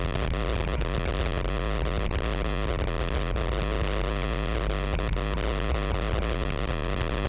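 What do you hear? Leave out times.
Loud, steady wind noise buffeting the microphone of a handlebar-mounted camera on a road bike descending at speed, heaviest in the low end, with no break.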